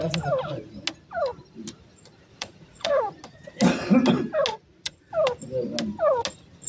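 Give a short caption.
Grey francolins giving soft, short calls that fall in pitch, repeated in quick series, with sharp ticks in between.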